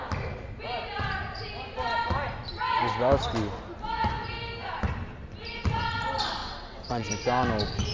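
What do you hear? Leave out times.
A basketball being dribbled on a hardwood gym floor, with sneakers squeaking as players cut, echoing in a large gym alongside voices.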